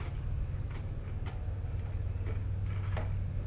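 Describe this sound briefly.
Plastic LEGO bricks clicking and rattling irregularly as the assembled model is handled and turned, over a steady low hum.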